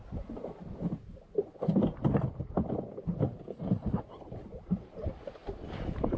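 Water slapping against the hull of a small fishing boat, with irregular knocks and a low rumble of wind on the microphone.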